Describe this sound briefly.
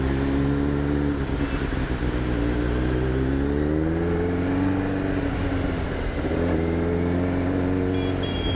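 Kawasaki Z900's inline-four engine running at low speed in traffic, heard from the rider's seat.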